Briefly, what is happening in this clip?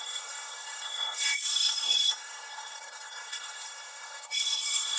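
Table saw running with a steady whine while it cuts rabbets into the ends of plywood panels. The blade is partly buried in a sacrificial fence. The saw gives repeated loud bursts of cutting noise each time a panel is pushed through, and runs on between cuts.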